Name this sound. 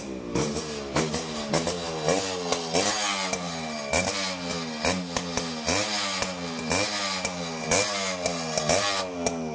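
motorcycle engine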